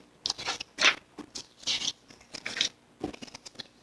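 Paper and packaging being handled: a Lego instruction booklet and printed packaging rustling and crinkling in several short, irregular bursts.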